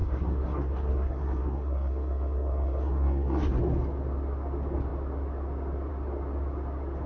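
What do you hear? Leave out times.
Engine and tyre noise of a moving car heard from inside the cabin.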